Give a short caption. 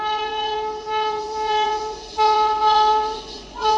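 Horn of an Indian Railways WAP-7 electric locomotive sounding in a series of about six blasts, one of them long, as the train approaches.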